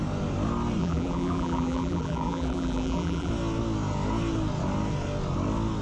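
Yamaha WR250R's single-cylinder four-stroke engine, heard from on the bike, revving up and down as the throttle is worked through turns. The pitch rises and falls every second or so.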